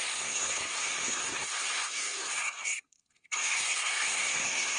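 Angle grinder with a cut-off wheel grinding through a rusted rivet on a leaf-spring shackle hanger bracket: a steady grinding whine. The sound drops out completely for about half a second three seconds in.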